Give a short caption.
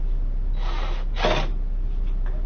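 Scattered light clicks and metal clinks of a socket tool being worked on a motorcycle exhaust bracket.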